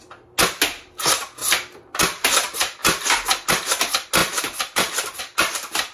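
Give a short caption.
3D-printed pump-action foam-dart blaster being pumped and fired over and over to empty its magazine.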